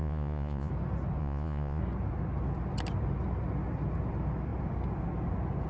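Steady low rumble of an airliner cabin in flight, from the engines and the air rushing past, with a couple of brief ticks about three seconds in and again near the end.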